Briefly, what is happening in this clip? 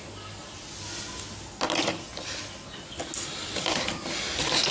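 Hard plastic toy car parts handled and fitted together on a tabletop: irregular clicks, taps and light rattles as wheels and the body shell are pressed onto the chassis.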